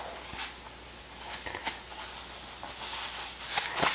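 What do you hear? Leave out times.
A person moving close by: a few soft footsteps and clothing rustles with scattered light clicks.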